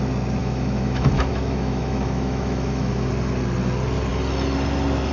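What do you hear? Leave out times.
Bobcat 319 mini excavator's diesel engine running steadily while the boom and log grapple work.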